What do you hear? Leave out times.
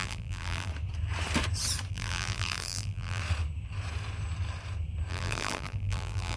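Brushed 4WD RC rock crawler (Axial Capra 1.9) running slowly over rock: a steady low drivetrain drone under irregular scrapes and clicks as the tyres and chassis rub and knock against the stone, a little louder in stretches.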